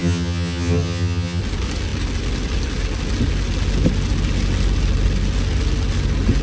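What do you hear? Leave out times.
Rain drumming on a car as it drives on a wet road, over the steady low rumble of the engine and tyres.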